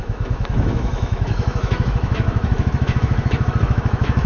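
Royal Enfield Classic motorcycle's single-cylinder engine running at low speed with an even, rapid beat, with a few light clicks scattered through.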